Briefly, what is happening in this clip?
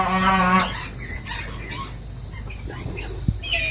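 Domestic fowl calling.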